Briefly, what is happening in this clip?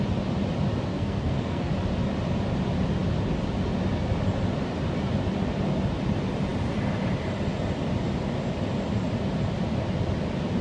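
Automatic car wash machinery running, heard from inside the car: a steady rushing noise.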